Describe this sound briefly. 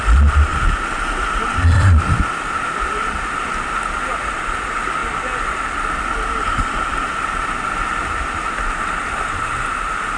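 Whitewater rapids of a mountain river rushing steadily around a kayak.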